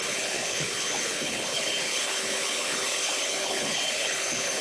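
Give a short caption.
A high-speed electric motor, such as a kitchen mixer or blender, running loud and steady with a whine.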